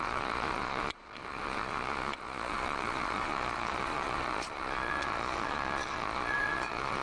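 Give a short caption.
A heavy vehicle or machine runs steadily with a low rumble.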